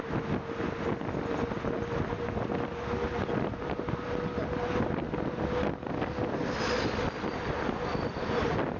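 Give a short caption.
LiAZ-677M bus under way, heard from inside the cabin: its V8 petrol engine running with road noise, wind noise and many small knocks, and a steady whine throughout.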